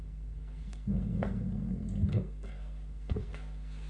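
LEGO pieces being handled on a tabletop: a few small sharp clicks as bricks are picked up and set down. About a second in there is a brief low-pitched rumbling sound lasting just over a second. A steady low electrical hum sits underneath throughout.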